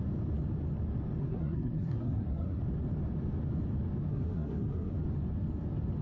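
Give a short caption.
Airbus A350-900's Rolls-Royce Trent XWB engines at takeoff power, heard inside the cabin as a steady, loud, low roar through the takeoff roll and climb-out.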